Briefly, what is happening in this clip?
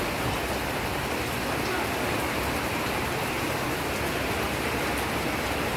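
Heavy rain falling, a steady even hiss of rain on surfaces.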